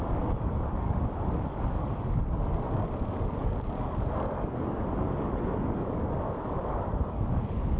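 Wind buffeting the microphone, over the steady rush of choppy water along the hull of a small sailboat under way.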